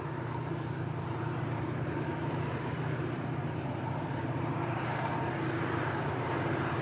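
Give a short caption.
Four BNSF diesel-electric locomotives hauling a loaded coal train: a steady low engine drone that grows louder as the train approaches.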